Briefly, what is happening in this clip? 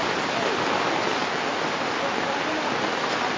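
Steady rush of floodwater flowing down a street, mixed with heavy storm rain, with faint voices underneath.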